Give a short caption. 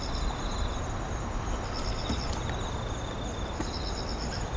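Night insects singing together.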